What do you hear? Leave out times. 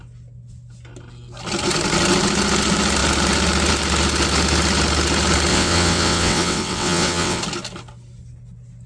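Electric sewing machine: a few light clicks and taps as it is handled.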